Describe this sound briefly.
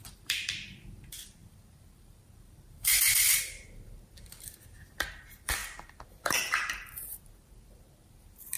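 Small plastic toys and containers handled close to the microphone. Scattered sharp clicks and taps come first.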